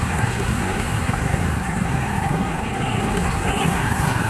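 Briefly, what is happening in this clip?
Scooter engines running at low speed as the riders circle in figure-eights, a steady low rumble.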